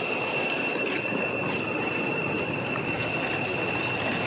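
Steady, high-pitched insect drone from the surrounding trees, one unbroken whine. Faint rustles from the dry leaf litter can be heard over it.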